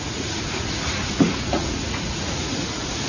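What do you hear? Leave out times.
Milking-parlour equipment clicking and knocking as a milking cluster is fitted to a cow's teats, over a steady machine hum.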